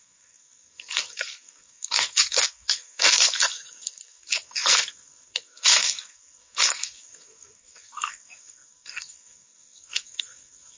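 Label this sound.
footsteps on leaves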